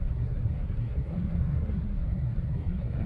Zhongshan S. Rd., Taipei City - Intersection
Sitting opposite roadside diner, Far from protest activities, The crowd, Traffic Noise, Sony PCM D50 + Soundman OKM II
Taipei City, Zhongzheng District, 景福門